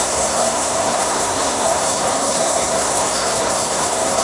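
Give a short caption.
Household shower running: water streams steadily from a wall-mounted multi-jet shower head and splashes below it. There is an even rush with a few sharp splashes now and then.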